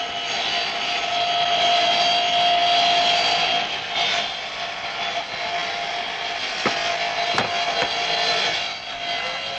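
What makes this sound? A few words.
woodworking machine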